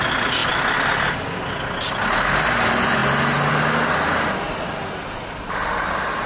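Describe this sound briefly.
Road traffic sound: vehicles passing with a low engine hum and a hiss that swells and fades several times.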